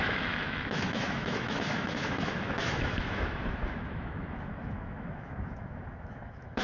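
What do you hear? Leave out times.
Fireworks display.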